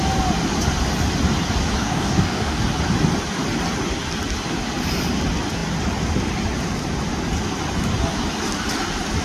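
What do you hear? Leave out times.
Surf breaking on the shore, a steady rush of waves, with wind buffeting the microphone and faint voices of people on the beach.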